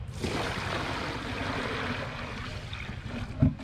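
Water being poured into a plastic basin over live sea urchins: a steady splashing rush that starts just after the beginning and eases off near the end, followed by two quick knocks.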